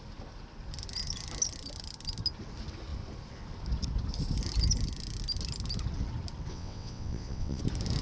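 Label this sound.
fishing reel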